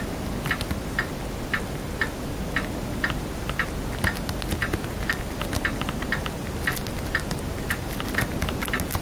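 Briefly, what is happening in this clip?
Chinese dwarf hamster chewing a green leaf.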